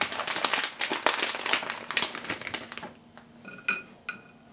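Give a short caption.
Plastic snack bag crinkling in two long stretches as cheese sticks are pulled out, with light taps of the sticks and hand on a ceramic plate.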